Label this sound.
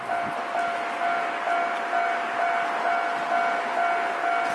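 crossing bell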